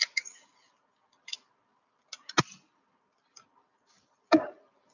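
Sellotape being handled to cut off a piece: a few short, separate clicks and taps, with two louder knocks about two and a half and four and a half seconds in.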